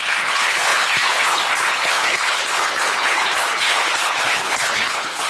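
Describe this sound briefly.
Audience applauding at the close of a talk.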